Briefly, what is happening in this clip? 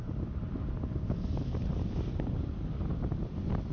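Wind buffeting the microphone of a camera held out in the airstream of a flying paramotor trike: a loud, steady low rush with no break.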